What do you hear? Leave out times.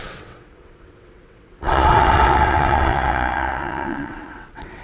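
A man taking one deep breath.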